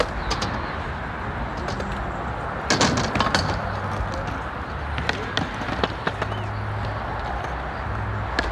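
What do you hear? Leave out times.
Open-air skatepark sound: a steady low rumble with scattered sharp clacks and knocks of wheels and boards on concrete ramps.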